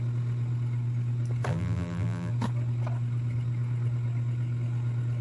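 A steady low hum, with two light clicks a second apart in the first half from a small tool and a phone being handled on a workbench.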